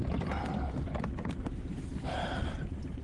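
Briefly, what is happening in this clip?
Wind rumbling on the microphone, with a few sharp knocks and handling noises as a mooring rope is unhooked from a dock cleat.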